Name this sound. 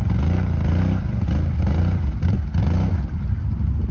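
ATV engine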